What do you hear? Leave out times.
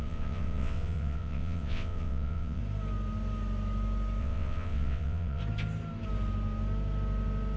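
Volvo EWR150E wheeled excavator at work: its diesel engine running steadily, with a higher whine that wavers slightly up and down, and a few sharp clicks now and then.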